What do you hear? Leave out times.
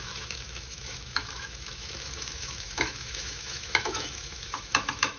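Beaten eggs sizzling in a metal frying pan while being scrambled with a spatula, which scrapes and taps against the pan.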